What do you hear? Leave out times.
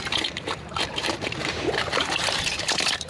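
Oyster shells clattering and crunching as gloved hands dig and turn them over in wet mud: a rapid, irregular run of clicks and scrapes.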